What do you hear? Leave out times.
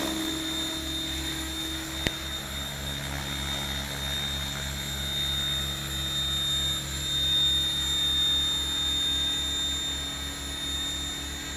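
Electric Mikado Logo 600 RC helicopter in flight, its rotor and motor running steadily with a high whine.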